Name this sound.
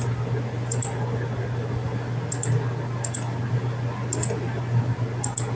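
computer mouse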